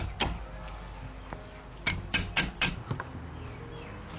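Cleaver chopping raw chicken drumsticks on a wooden cutting board: two sharp chops near the start, then four quick chops about two seconds in.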